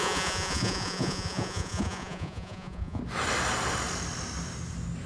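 A man breathing audibly, two long breaths of about two and a half seconds each with a short pause between them.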